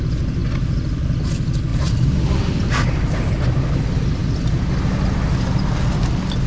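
A motor running steadily with a low rumble, with a few faint knocks about two to three seconds in.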